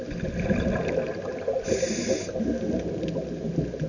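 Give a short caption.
Scuba diver breathing through a regulator underwater.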